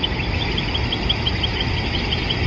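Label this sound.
bird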